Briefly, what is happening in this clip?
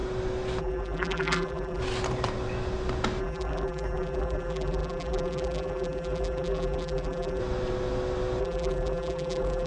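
A steady mechanical hum with two held tones over a low rumble.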